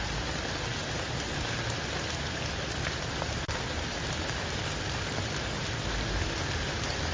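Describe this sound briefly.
Steady rain falling through tree leaves onto wet ground and a puddle, with scattered individual drops ticking.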